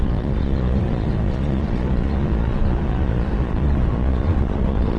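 Airbus A380-841 airliner's four Rolls-Royce Trent 970 turbofans at takeoff thrust during the takeoff roll and rotation. The jet noise is steady and deep, growing slowly louder.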